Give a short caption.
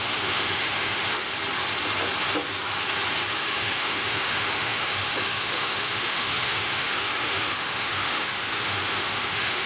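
Beef and shiitake mushrooms sizzling in a frying pan as a wooden spatula stirs them.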